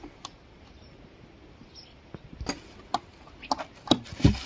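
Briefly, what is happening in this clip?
A wooden door being unlatched and pushed open by hand: scattered clicks and knocks from the latch and door.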